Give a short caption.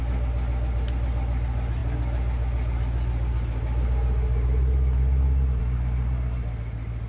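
A motor vehicle's engine running close to the microphone, loud and steady, starting abruptly.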